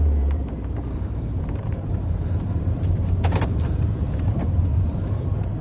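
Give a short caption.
A Mini's engine and road noise heard from inside the cabin.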